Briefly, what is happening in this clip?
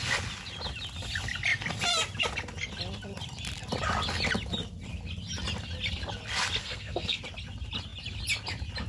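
A flock of chickens clucking and calling as they peck at the ground: many short, overlapping calls, with a few louder calls standing out.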